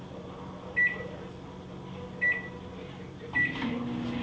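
Microwave oven beeping three times as its buttons are pressed, then starting a heating cycle with a steady hum near the end.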